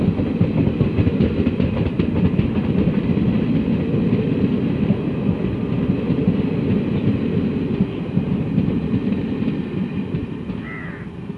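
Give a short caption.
Passenger coaches of a departing express train rolling past on the track: a steady rumble of wheels on rail with a clickety-clack of the wheels.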